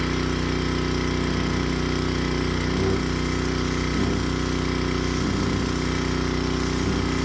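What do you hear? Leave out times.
Gas-engine pressure washer running at a steady speed.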